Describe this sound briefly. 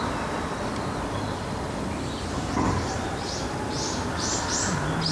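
A small bird singing outdoors.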